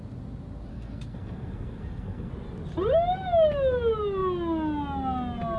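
A siren winds up sharply about halfway through and then slowly winds down in pitch, over a low rumble of street traffic.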